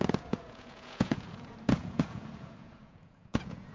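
Large aerial firework shells bursting: a rapid flurry of sharp cracks just after the start, then several separate loud bangs spread over the next few seconds, each trailing off in an echoing rumble.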